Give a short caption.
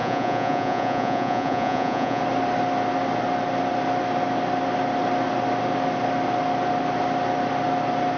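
Blanchard 26HD-48 vertical spindle rotary surface grinder running with its grinding spindle and rotary chuck table turning.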